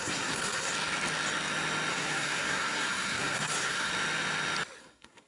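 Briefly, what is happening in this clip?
Electric hand mixer running steadily, its wire beaters whisking frothy egg whites in a glass bowl, with a low hum and a steady whine over the whirring.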